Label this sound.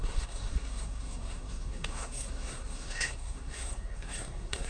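hand tools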